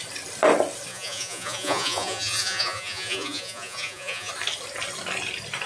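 Eggplant pieces frying in oil in a kadhai, with a soft crackling sizzle as they are stirred with a slotted spoon. The spoon knocks once against the pan about half a second in.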